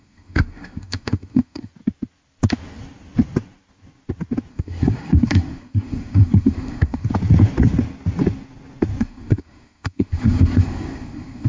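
Computer keyboard typing: irregular keystrokes, sparse at first and coming in quicker runs from about halfway through.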